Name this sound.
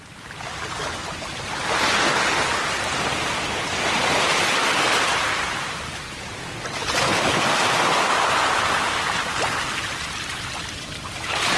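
ocean waves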